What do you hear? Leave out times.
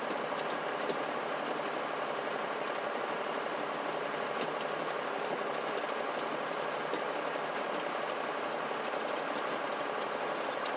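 Locomotive engine running steadily, heard from inside the cab while the train is under way.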